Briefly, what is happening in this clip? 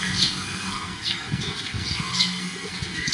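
Small birds chirping busily all through, many short sharp calls overlapping. A low drone comes and goes several times underneath.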